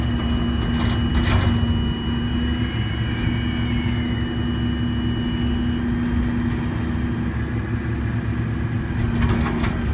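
Grapple truck's engine running steadily, with a steady hum from its hydraulic knuckle boom as the boom and claw swing, and a couple of knocks about one and a half seconds in and again near the end.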